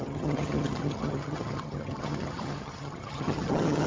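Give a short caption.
Wind buffeting the microphone on open water.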